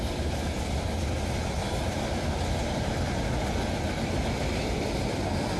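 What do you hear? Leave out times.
A train running past, a steady, dense noise with most of its weight in the low end, growing slightly louder.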